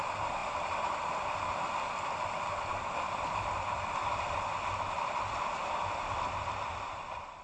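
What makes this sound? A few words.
rapids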